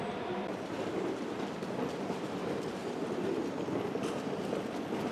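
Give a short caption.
Electric commuter trains at a station: a steady rumble and hiss of train running noise with a faint, even motor whine.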